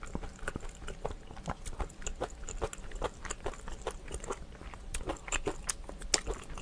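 Close-miked chewing of a mouthful of rice and kimchi stew: a steady, irregular run of small wet clicks and smacks from the mouth.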